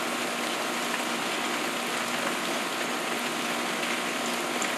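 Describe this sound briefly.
Rain falling steadily, an even hiss with no breaks, over a faint steady hum.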